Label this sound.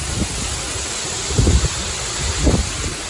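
wind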